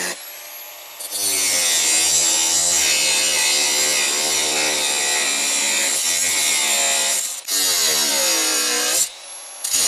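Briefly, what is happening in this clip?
Cordless angle grinder with a thin cutoff wheel cutting through steel stock, its whine wavering in pitch as the wheel bites.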